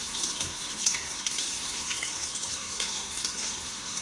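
Kitchen faucet running steadily into a stainless-steel sink.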